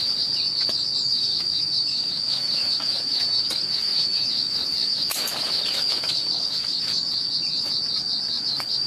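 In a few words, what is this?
insects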